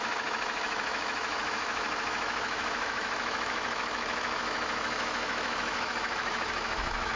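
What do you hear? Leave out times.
A Cummins ISC inline-six turbo-diesel idling steadily, heard up close in the open engine bay.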